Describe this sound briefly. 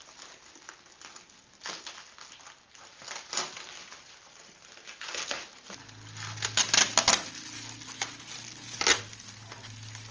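Bubble wrap and plastic packaging crinkling and rustling under hands as a parcel is unwrapped.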